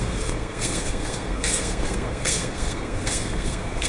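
Tarot deck being shuffled by hand: a string of uneven papery swishes, with a sharp click near the end.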